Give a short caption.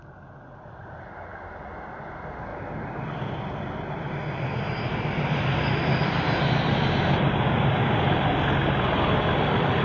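Diesel-hauled Network Rail test train, class 97/3 and class 31 locomotives with yellow test coaches, passing through the station at speed.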